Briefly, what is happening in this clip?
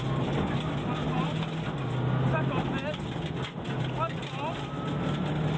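Subaru Impreza N4 rally car's turbocharged flat-four engine heard from inside the cabin at stage pace, its revs climbing and dropping in steps through gear changes, with several short dips in loudness where the car lifts off.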